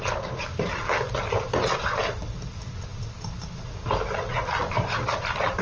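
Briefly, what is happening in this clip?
A metal spoon stirring flour into wet yeast batter in a plastic basin, with irregular scraping and clicking against the bowl.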